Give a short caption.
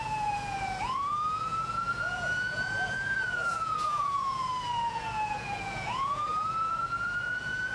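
Fire truck siren wailing.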